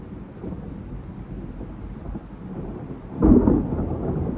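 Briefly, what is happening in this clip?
Heavy rain falling on trees and lawn under a low, steady rumble.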